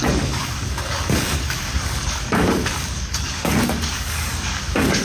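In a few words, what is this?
thud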